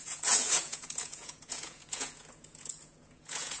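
A small paper packet of Savon de Marseille soap flakes being handled and opened by rubber-gloved hands: irregular crinkling and rustling of the paper, loudest about half a second in.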